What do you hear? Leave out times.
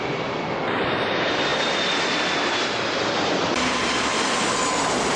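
Jet airliners passing low overhead on the landing approach, their engines making a steady, loud rush of noise with a faint falling whine.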